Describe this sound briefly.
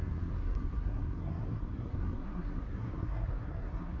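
Mazda ND Roadster's four-cylinder engine running while driving, heard inside the open-top cabin with tyre and wind noise.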